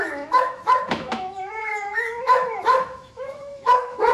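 Dogo Argentino dogs whining in long, wavering high whines, broken by several short sharp yelps.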